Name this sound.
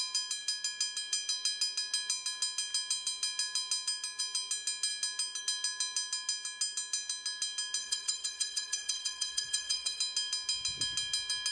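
crossing bell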